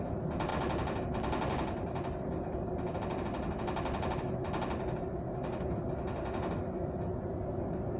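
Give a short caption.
Inside a moving double-decker bus: a steady engine and road rumble with frequent brief rattles and knocks from the bodywork.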